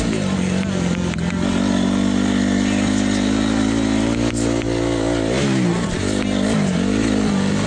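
Off-road motorcycle engine running at steady revs, then dropping and picking up again twice near the end, with scattered clicks and knocks over it.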